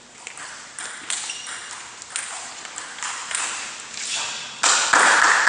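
Table tennis balls clicking off tables and paddles, scattered sharp hits echoing around a large hall; near the end a quick run of louder clicks comes close together.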